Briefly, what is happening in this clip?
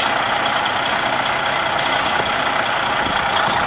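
Detroit Diesel Series 60 12.7-litre inline-six turbo diesel of a Freightliner Century semi tractor running as the truck is driven slowly.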